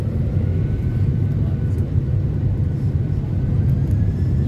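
Boeing 767-300's twin jet engines running up for takeoff, heard inside the cabin as a steady low rumble that grows slightly louder, with a faint rising whine.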